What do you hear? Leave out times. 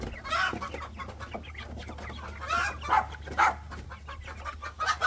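A flock of young Ayam Cemani chickens clucking, with many short calls coming irregularly one after another.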